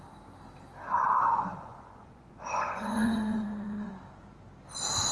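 A woman breathing deeply through the mouth in the 'charged breath' of a breathwork session: three long breaths about two seconds apart, the middle one carrying a short low voiced tone.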